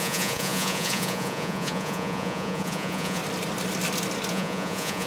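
Foil and paper sandwich wrapper crinkling as it is unwrapped, a quick irregular patter of small crackles over a steady low hum in the van cab.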